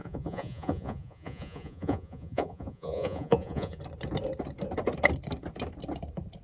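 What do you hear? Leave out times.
Thick hot cranberry sauce being poured and scraped from an enamel saucepan into a glass mason jar, with irregular small clicks and taps of the pan against the jar.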